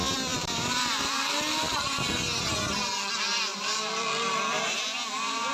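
Several radio-controlled racing powerboats running flat out together, their small engines whining in overlapping pitches that rise and fall as the boats turn and pass. A low rumble underneath stops about two and a half seconds in.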